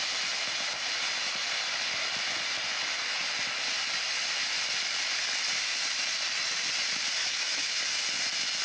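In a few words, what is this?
fountain firework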